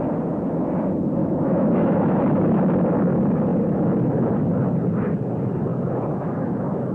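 Jet fighter's engine noise as it flies past on reheat (afterburner): a steady rushing rumble with some crackle, swelling slightly about one and a half seconds in and fading near the end.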